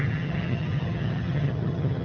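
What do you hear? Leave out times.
Steady low hum of a rolled-ice-cream pan machine's refrigeration compressor.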